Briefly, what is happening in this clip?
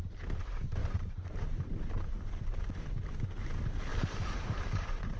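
Skis sliding and scraping over firm, chopped-up snow in an uneven, irregular rasp, with wind buffeting the microphone.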